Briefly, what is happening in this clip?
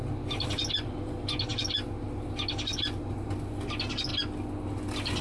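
Small aviary finches chirping.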